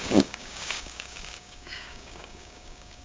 Person staggering and tripping.